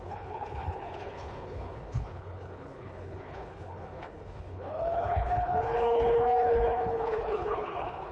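Voices calling out in a large hall, with several long, drawn-out shouts overlapping and loudest about halfway through, over scattered low thumps.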